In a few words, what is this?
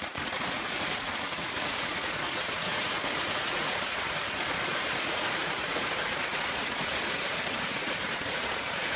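firecrackers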